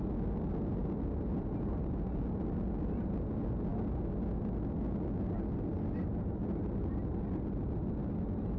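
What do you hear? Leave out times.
Boeing 737-800 landing rollout heard from inside the cabin: a loud, steady roar of the engines and the wheels rumbling on the runway, easing slowly as the aircraft decelerates with its spoilers up.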